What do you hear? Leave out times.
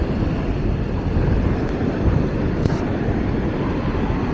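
Steady wind rumbling on the microphone over the wash of ocean surf, with no distinct events standing out.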